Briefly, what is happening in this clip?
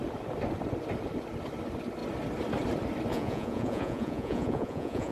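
Class 33 diesel locomotive on the move: the steady rumble of its diesel engine and running gear, with occasional clicks of the wheels over rail joints and points.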